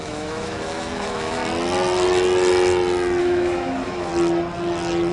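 Radio-controlled model propeller airplane flying overhead, its motor and propeller giving a steady pitched drone that grows louder to a peak about two and a half seconds in as it passes, then holds.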